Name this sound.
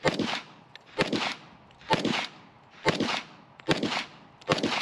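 pistol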